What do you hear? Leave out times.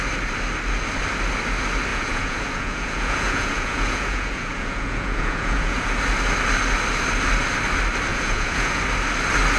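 Motorcycle riding on an open road, heard from the rider's helmet camera.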